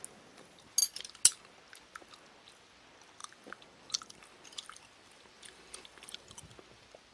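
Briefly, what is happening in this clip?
Eating sounds.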